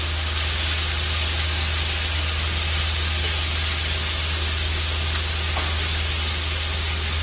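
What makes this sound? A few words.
frying food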